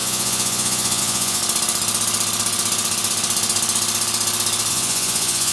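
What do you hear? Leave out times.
Small single-cylinder Stuart S50 model steam engine running at full speed on compressed air: a fast, steady mechanical run of exhaust beats and moving parts.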